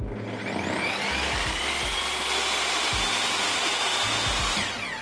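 Einhell TP-CC 10 T 2000-watt table saw switched on. Its motor and blade spin up gently over about a second with a rising whine, which is its soft start. It then runs steadily and, near the end, is switched off and begins to wind down with a falling whine.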